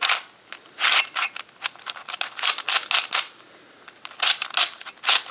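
A plastic 3x3x4 cuboid twisty puzzle being turned by hand: a quick, irregular run of short scraping plastic clacks as its layers are twisted, with a brief pause a little after the middle.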